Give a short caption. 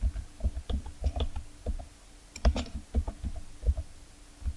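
Typing on a computer keyboard.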